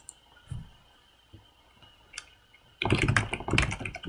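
Computer keyboard typing: a few scattered clicks, then a quick run of key strokes starting about three seconds in.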